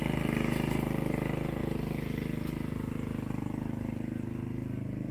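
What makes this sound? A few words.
engine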